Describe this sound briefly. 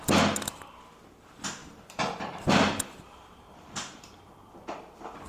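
Chiropractic hand thrusts on a patient's back.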